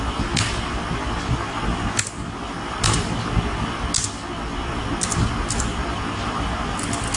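Computer keyboard keys pressed slowly one at a time: sharp separate clicks about a second apart, over a steady low hum.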